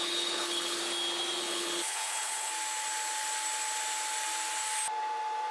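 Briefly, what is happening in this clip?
Bench table saw running steadily with a high motor whine. The tones shift abruptly a few times.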